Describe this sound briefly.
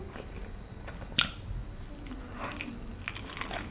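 A person bites into a piece of food, close to the microphone.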